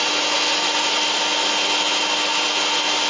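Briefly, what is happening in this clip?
Cooling fans of an Apple Xserve (2008) server and Xserve RAID running: a steady rush of air with a constant low hum and a faint high whine in it.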